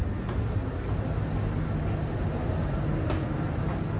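Jakarta–Bandung high-speed train running: a steady, loud low rumble of wheels on track, with a light click about three seconds in.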